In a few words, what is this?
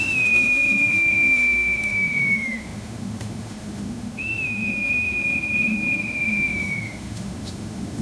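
whistle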